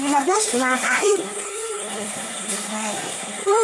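A person's voice in short, softer phrases, speech or humming, with pauses between; no sound of the brushing stands out.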